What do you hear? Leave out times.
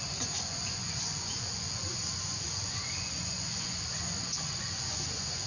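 Steady high-pitched insect chorus from the forest over a low, steady rumble, with a few short, faint chirps.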